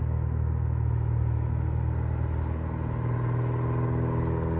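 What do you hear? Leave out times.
Small floatplane's propeller engine running with a steady, even drone as the plane moves along the lake surface.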